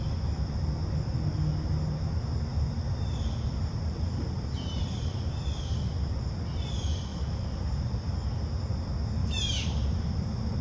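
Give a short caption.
Steady chorus of crickets, a constant high-pitched trill.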